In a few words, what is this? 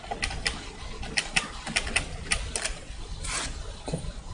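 computer keyboard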